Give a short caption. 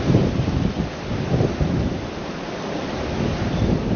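Wind blowing across an outdoor microphone: a steady rushing.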